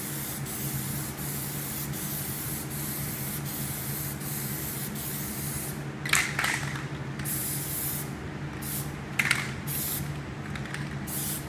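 Aerosol can of Plasti Dip spraying a second coat over a vinyl stencil: a steady hiss for about six seconds, then a series of short sprays toward the end.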